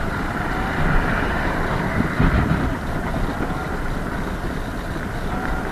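Riding noise from an electric hub-drive FAT MAX scooter rolling along asphalt: wind buffeting the microphone over a steady tyre rumble. There are brief knocks about a second in and again about two and a half seconds in.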